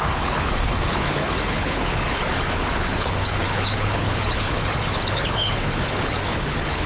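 Outdoor ambience: steady low wind rumble on the microphone, with faint, scattered short bird chirps.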